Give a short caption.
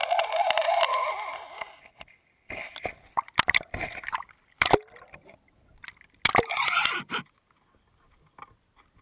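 Water rushing past a GoPro's waterproof housing as it is towed underwater on a fishing line: a steady, muffled rush with many small clicks and knocks.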